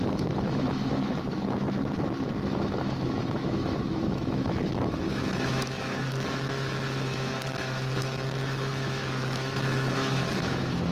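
Small motorboat's engine running under way on choppy water, with wind buffeting the microphone. The engine's steady hum stands out clearly from about five and a half seconds in.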